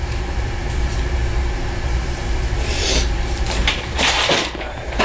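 Steady low machinery hum, with bursts of rustling and scraping from tools being handled and put away in the second half.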